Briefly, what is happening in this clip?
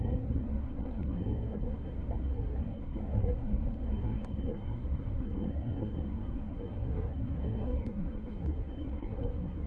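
Cabin running noise of a JR 681 / Hokuetsu Express 683 series limited-express electric train at speed.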